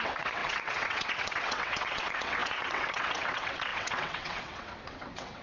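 Audience applauding, rising quickly and then dying away over the last couple of seconds.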